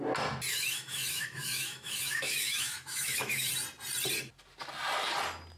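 A sharp click, then about four rasping passes as the diamond-coated disc of a Horl 2 rolling knife sharpener grinds along a steel knife edge. Near the end there is a softer swish of the blade slicing through paper.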